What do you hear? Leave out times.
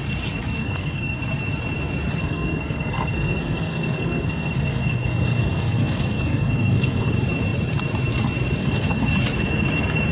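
Outdoor ambience: a steady, high-pitched insect drone with a fainter overtone above it, over a low rumble, with a few brief clicks and rustles of dry leaves.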